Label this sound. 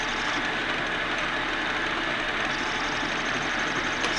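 lathe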